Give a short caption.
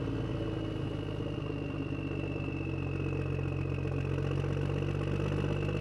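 Motor vehicle engine driving away.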